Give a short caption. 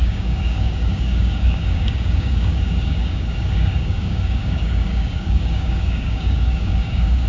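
Steady low background rumble that does not change, with a faint thin hum above it.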